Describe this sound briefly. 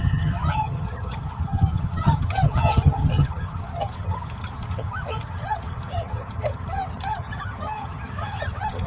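A flock of swans calling in flight overhead, many short honking calls overlapping one another.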